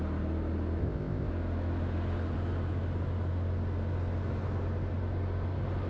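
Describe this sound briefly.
Yamaha Mio scooter's single-cylinder four-stroke engine running steadily under way, a low hum over even road noise.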